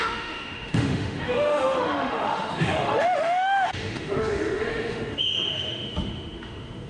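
A volleyball being struck and bouncing on a hardwood gym floor, with sharp slaps at the start and twice near the end. Young players shout and call out in high voices, and about five and a half seconds in a single steady referee's whistle blast lasts about a second and a half.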